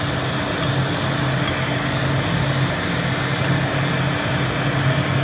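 Electric heat gun running steadily: a fan-motor hum under a rush of hot air blowing onto a powder-coated steel bracket.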